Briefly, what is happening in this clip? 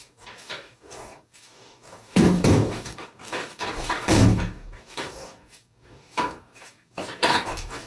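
Punches and kicks landing on a hanging heavy bag.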